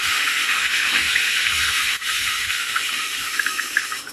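Chicken and fried spice masala sizzling in a karahi as yogurt goes in: a steady hiss with small crackling pops, cutting off abruptly near the end.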